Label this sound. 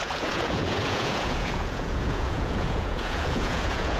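ocean waves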